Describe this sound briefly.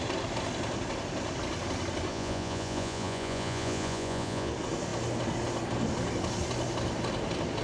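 Class 68 diesel locomotive running past with its train.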